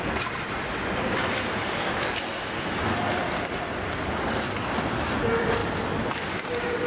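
Ice hockey play echoing in an arena: skates scraping the ice under sharp, irregular clacks and knocks of sticks, puck and boards.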